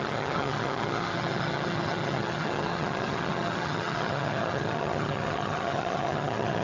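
Hyper Tough cordless reciprocating saw running steadily under load, its stock wood blade cutting through a 2x4.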